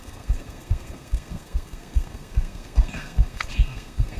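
Low, dull thumps on the microphone of a body-worn camera, irregular at about two a second, with a short sharp click about three and a half seconds in.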